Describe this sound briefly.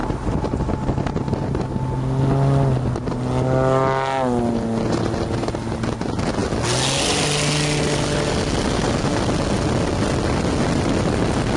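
Pitts aerobatic biplane's engine and propeller running close by, heard over heavy wind rush on a moving pickup truck.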